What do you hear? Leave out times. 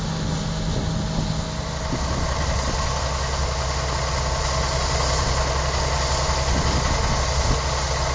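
2013 John Deere combine running as it harvests wheat: a steady drone of engine and threshing machinery, with gusts of wind on the microphone.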